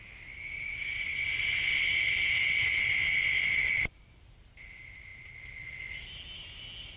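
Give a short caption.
Steady, high-pitched chorus of night insects, crickets or katydids.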